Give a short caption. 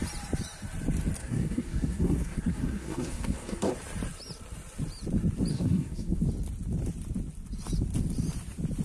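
Wind buffeting the microphone in uneven gusts, a low rumble that swells and fades.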